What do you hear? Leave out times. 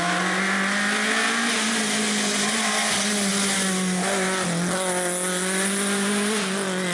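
Citroën C2 R2 rally car's four-cylinder engine at full throttle.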